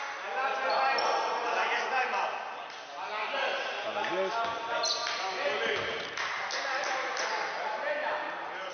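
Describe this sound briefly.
A basketball bouncing on a hardwood court amid voices calling out, echoing in a large, mostly empty indoor arena. There are a few short high squeaks.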